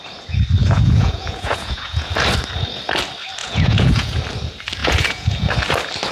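Footsteps crunching on stony, gravelly ground as people walk along a rocky path, with two spells of low rumble about a second in and around four seconds in.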